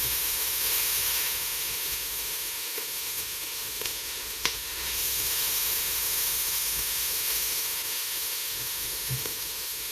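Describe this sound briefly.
Onion wedges sizzling as they sauté in a stainless steel pot, being cooked down until translucent. They are stirred now and then with a silicone spatula.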